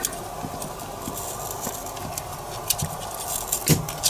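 Small scissors snipping size 10 cotton crochet thread wound on a plastic tassel maker, the blades set in the tool's channel: a few separate sharp snips, the loudest just before the end.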